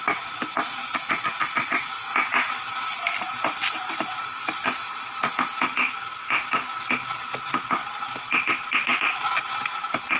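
Ball-peen hammer tapping on a steel socket used as a drift, driving a ball bearing into the bearing eye of a Kawasaki KLX150 aluminium suspension linkage. The strikes are light, quick and metallic-ringing, several a second, in runs with short pauses between them.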